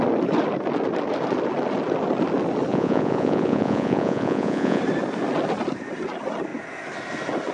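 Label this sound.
jet airliner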